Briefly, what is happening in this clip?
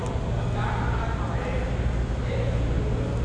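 Indistinct background chatter of several voices over a steady low hum. Occasional faint light taps and rustles come from trading cards and a plastic card sleeve being handled.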